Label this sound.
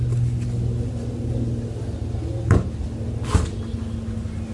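knocks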